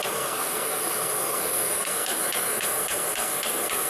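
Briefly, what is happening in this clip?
Hammer striking a heavy chisel on red-hot Damascus steel held in a vise.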